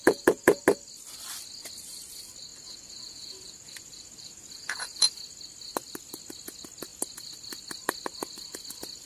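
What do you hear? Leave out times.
Crickets chirring steadily in two high continuous tones. Over them come scattered single knocks and three runs of rapid, even clinking, a spoon stirring in a small cup; these clinks are the loudest sounds.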